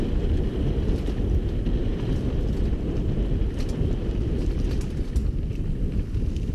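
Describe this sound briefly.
Wind buffeting the handlebar-mounted camera's microphone as a mountain bike descends a dirt trail at speed: a loud, steady rumble, with a few faint clicks and rattles from the bike over the trail.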